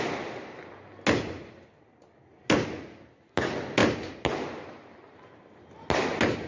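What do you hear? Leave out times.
A 12-shot fireworks cake firing.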